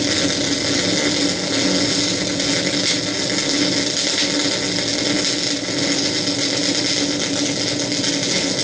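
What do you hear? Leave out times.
MIG welder arc burning steadily as a bead is run along a steel plate.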